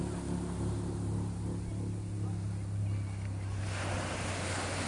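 A steady low droning tone with overtones, then about four seconds in, ocean surf washing in loudly, with wind on the microphone.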